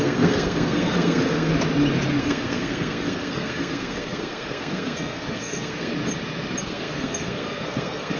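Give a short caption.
Electric rental go-karts pulling away and running around the track, heard from a helmet-mounted camera on one kart.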